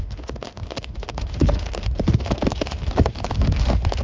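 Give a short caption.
Wind on the microphone.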